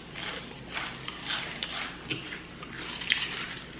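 Potato chips crunching as two people bite and chew them fast: a quick, uneven series of crunches.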